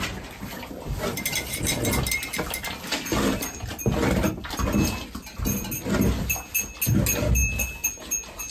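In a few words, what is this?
livestock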